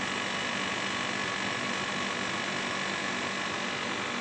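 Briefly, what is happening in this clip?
Commercial tumble dryer running, its electric drive motor and belt-driven drum giving a steady electric hum over an even mechanical whir. The drum turns only one way and does not reverse as it should.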